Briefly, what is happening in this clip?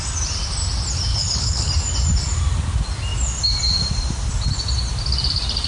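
Several woodland birds calling and singing, a run of short repeated chirps and falling whistled sweeps, over a steady low rumble.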